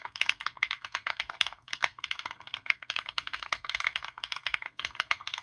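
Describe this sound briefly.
Fast continuous typing on an Owlab Mr.Suit mechanical keyboard fitted with KTT FBB F1 switches lubed with Krytox 205g0, GMK Serenity keycaps and EPT plate foam: a dense run of keystrokes, with a few brief pauses.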